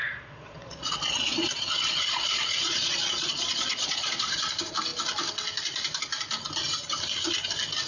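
Cake batter of butter, sugar, eggs and milk being beaten in a bowl: a fast, even run of scraping strokes against the bowl, starting about a second in.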